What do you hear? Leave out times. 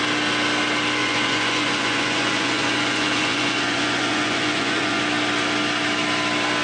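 Aquarium pump humming steadily: an even electrical drone with several constant tones over a light hiss.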